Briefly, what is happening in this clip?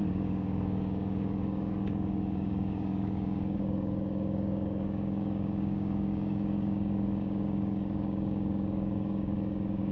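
Harley-Davidson trike's V-twin engine running steadily on the move.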